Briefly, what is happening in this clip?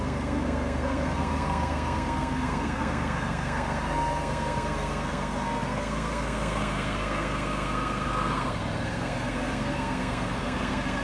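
Amphibious ATV's engine running steadily as it drives through water.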